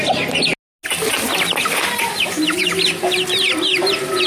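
Young gamefowl chickens peeping, many short high chirps falling in pitch, several a second, with some clucking. The sound breaks off for a moment about a second in.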